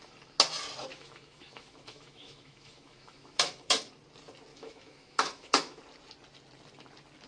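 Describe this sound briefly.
A spatula scrapes and knocks against a metal pan while stirring a chunky pork stew.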